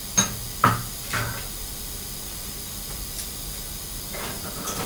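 Light knocks and clicks of a knife being handled and repositioned under a microscope: three sharp ones in the first second and a half, then a couple of fainter ones near the end, over a steady hiss.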